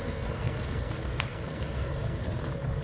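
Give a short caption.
Instant ramyun broth boiling hard in a cast-iron pan over a gas burner: a steady bubbling rumble. Wooden chopsticks click lightly against the pan a few times as they loosen the noodles.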